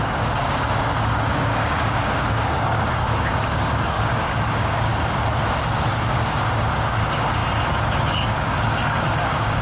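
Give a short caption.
Heavy tow truck's diesel engine idling steadily.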